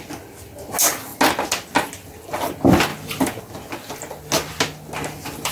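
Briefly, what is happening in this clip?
Small plastic clothespins clicking and clacking as they are handled and stacked on a table: a scattering of light, irregular clicks.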